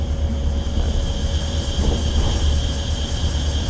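Cabin noise inside a coach bus driving at speed: a steady low engine and road rumble with a faint steady high whine over it.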